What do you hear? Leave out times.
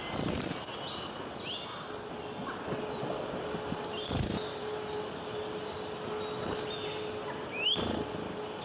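Outdoor ambience: scattered bird chirps and calls over a steady background hiss, broken by a few sharp knocks.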